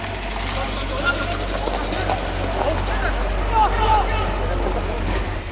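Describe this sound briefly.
Players' voices calling across a football pitch over a low rumble.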